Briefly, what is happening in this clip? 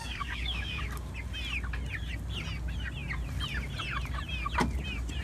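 A flock of young hens near laying age clucking and chirping, with many short high calls overlapping throughout.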